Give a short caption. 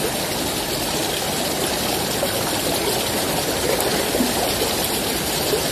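Small river flowing, a steady rush of running water.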